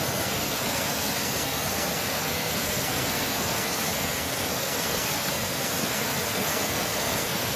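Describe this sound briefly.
Whitewater creek rushing over rocks in a steady, even wash of water noise.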